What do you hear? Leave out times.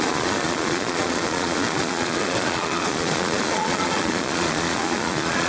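Rushing, churning water in the channel of a wild-river water slide, loud and steady, heard from right at the water surface.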